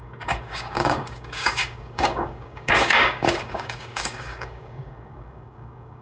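Close-up paper rustling and swishing as the thick pages of a large hardback book are turned and handled by hand. It comes as a run of quick swishes over about four seconds, the loudest about three seconds in.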